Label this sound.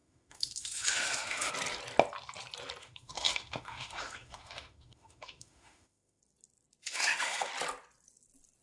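pouring beans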